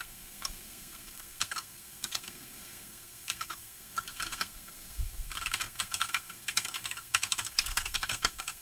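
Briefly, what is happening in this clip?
Typing on a computer keyboard.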